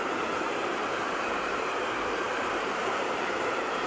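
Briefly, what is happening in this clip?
Freight train of rail tank wagons rolling past close by.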